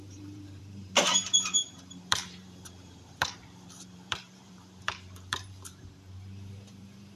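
Basketball bouncing on asphalt: a series of separate sharp thumps about a second apart. The loudest comes about a second in, with a brief metallic ringing after it. A steady low hum runs underneath.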